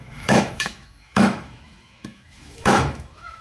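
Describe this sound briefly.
Heavy steel meat cleaver chopping raw meat on a thick wooden chopping block.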